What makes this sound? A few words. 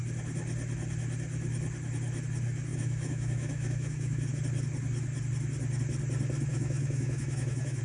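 colored pencil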